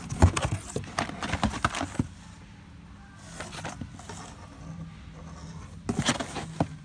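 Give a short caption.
Cardboard boxes and plastic-packaged goods being shifted and rummaged through by hand: irregular scrapes, rustles and knocks.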